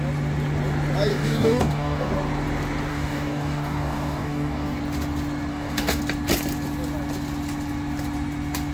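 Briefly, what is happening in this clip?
A vehicle engine idling with a steady low hum, broken by a few sharp knocks and clatters.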